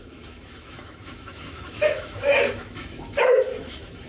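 A dog barking three times in quick succession, starting about halfway in, the last bark the loudest.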